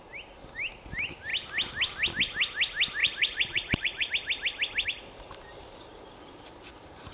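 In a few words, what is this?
cardinal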